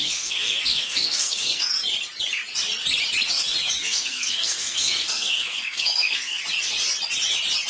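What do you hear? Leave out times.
Budgerigars chattering and warbling without a break, a dense stream of high chirps and twitters.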